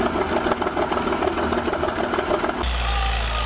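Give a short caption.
Old bulldozer's engine running with a dense clatter.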